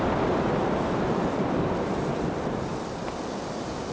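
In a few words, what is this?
wind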